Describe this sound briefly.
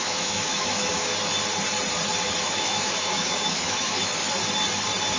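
A few handling knocks.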